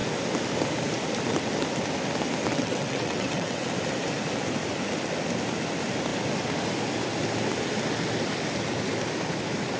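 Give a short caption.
Steady rush of a fast-flowing river, swollen by rain.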